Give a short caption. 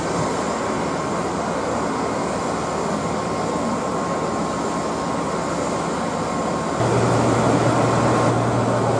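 Light single-engine propeller aircraft on its takeoff run.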